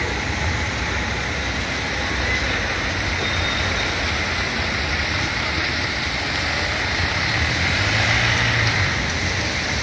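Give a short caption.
City street traffic noise: a steady hum of car engines and tyres, with a low rumble throughout.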